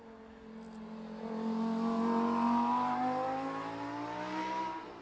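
Lamborghini Huracán EVO's 5.2-litre naturally aspirated V10 accelerating past on a wet track. The engine note rises and swells, loudest about two seconds in, then fades as the car pulls away. Near the end the note breaks off with a short sharp crack and returns at a lower pitch.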